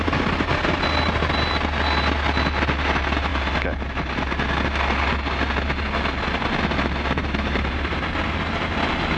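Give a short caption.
Cockpit noise of a Pioneer 300 on its landing roll: the four-cylinder Rotax engine at low power, with the wheels rumbling over the runway. The engine has lost cylinders 2 and 4 to a blocked main jet in the left carburettor.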